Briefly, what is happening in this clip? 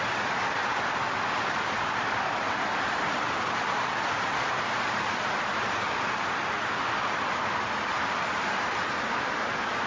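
A steady rushing background noise.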